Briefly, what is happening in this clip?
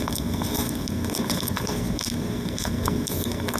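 Origami paper being creased and pressed between the fingers.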